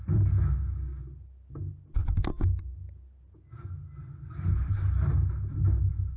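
Stock Wltoys A979 RC truck's electric motor and drivetrain whirring as it drives on OSB plywood. About one and a half seconds in, a quick clatter of several hard knocks as the truck hits the boards, then a short lull before the motor whirs again.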